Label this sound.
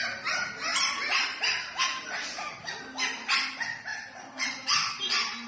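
puppy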